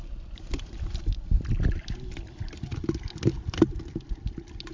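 Live eels in a little muddy water inside a plastic cooler, with wet sloshing and splashing, a low uneven rumble and scattered sharp knocks.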